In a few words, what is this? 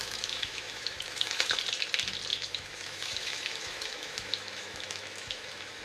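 deep frying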